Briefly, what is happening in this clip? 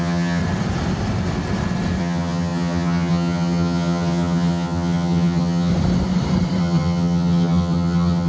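Kubota DC-105X crawler combine harvester running steadily as it cuts and threshes rice: a constant low drone from its diesel engine and machinery.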